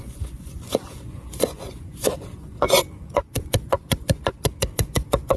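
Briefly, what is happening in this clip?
Cleaver chopping a pile of fresh wild greens on a wooden board, each stroke a sharp knock on the wood.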